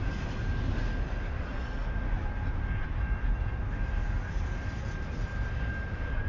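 A train passing: a loud, steady low rumble with a thin, steady high whine over it.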